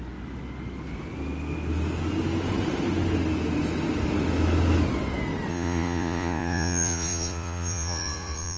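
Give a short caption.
Natural-gas Mack automated side-loader garbage truck working a curbside pickup.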